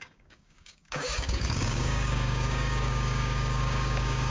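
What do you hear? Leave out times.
Metal mesh ramp clanking and rattling as it is unfolded and lowered.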